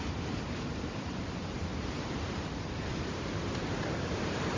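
Steady rush of fast-flowing water, an even unbroken roar.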